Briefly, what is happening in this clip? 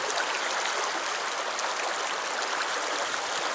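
Shallow mountain stream running over rocks in a riffle: a steady rush of water.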